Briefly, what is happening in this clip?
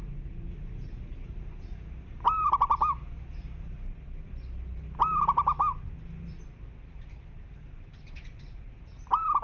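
Zebra dove (local perkutut) calling.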